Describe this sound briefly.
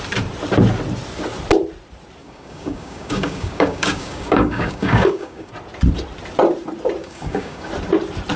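Goats and a person moving about in a wooden shed: irregular knocks, bumps and rustling as hooves and bodies shift on the straw-covered floor and against the board walls.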